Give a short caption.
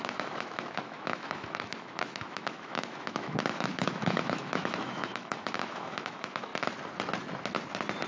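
Fireworks display.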